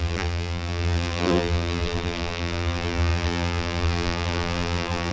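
Diesel engine of a Mercedes-Benz coach running steadily with a deep low rumble as the bus moves slowly at low speed. A short, sharp noise comes about one and a half seconds in.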